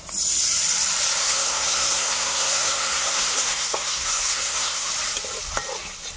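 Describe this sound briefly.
Curry masala frying in hot oil in a wok, sizzling.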